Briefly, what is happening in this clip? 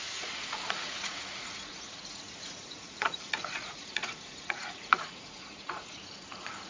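Shoestring potatoes deep-frying in a saucepan of oil: a steady sizzle that gradually fades as the fries are lifted out. Scattered sharp clicks and taps of chopsticks and a metal mesh strainer against the pan run through it.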